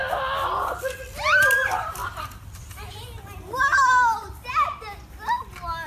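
Young children playing, with high-pitched shrieks and calls whose pitch swoops up and down; the loudest cries come about one and a half and three and a half seconds in.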